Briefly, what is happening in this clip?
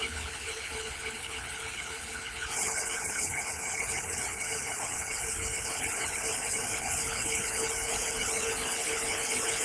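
Krot electric cultivator, its motor driven through a frequency converter, running with a steady high whine as it tills soil.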